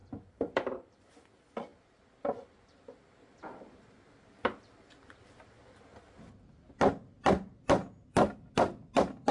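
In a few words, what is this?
wood striking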